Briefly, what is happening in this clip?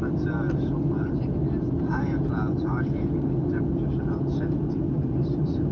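Steady in-flight cabin noise of a Boeing 737-900 airliner: the even, deep drone of its CFM56 turbofans and the air streaming past the fuselage, with faint talk from other passengers mixed in.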